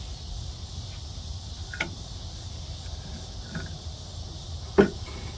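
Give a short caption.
Wooden arms of a Strong Arm pottery tool being handled and fitted onto the metal post and bracket of a pottery wheel.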